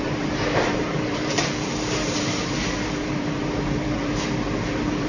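Steady mechanical hum of commercial kitchen machinery, with one constant pitched tone over a low rumble.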